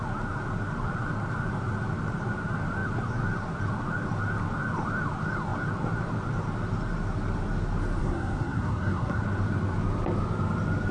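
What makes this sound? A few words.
siren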